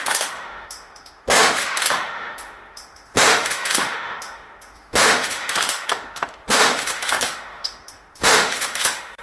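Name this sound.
rifle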